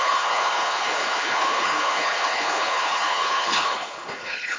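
Handheld hot-air blower running steadily, softening the adhesive under the cracked touchscreen glass of a Samsung Galaxy Tab 3 Mini so the glass can be lifted off. It stops about three and a half seconds in.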